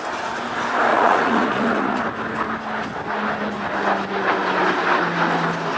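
Twin Allison T56 turboprop engines and propellers of an E-2C Hawkeye in a low flypast: a loud propeller drone whose pitch falls steadily as the aircraft passes overhead, loudest about a second or two in.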